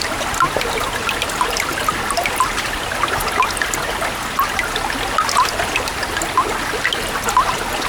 種瓜坑溪, 成功里 Puli Township - Sound of water droplets
streams, Sound of water droplets
Zoom H6 XY